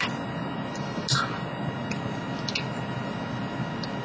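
A few faint clicks from small e-cigarette parts being handled, a cartomizer being fitted onto a 510 battery: two sharper clicks in the first second and a half, then two fainter ticks.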